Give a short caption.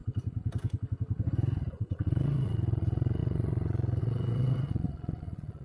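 Motorcycle engine running under way with a pulsing note.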